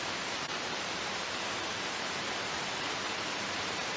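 Steady hiss of radio static from an airband receiver on an air traffic control frequency, with no one transmitting.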